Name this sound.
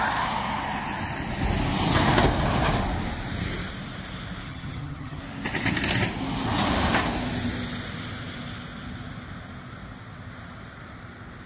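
road traffic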